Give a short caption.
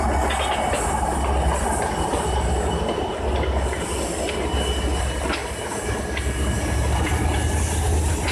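Heavy eight-wheeled armoured vehicles' diesel engines running with a steady low drone as they roll onto steel pontoon bridge sections, with repeated metallic clanks and knocks and a few high metal squeals.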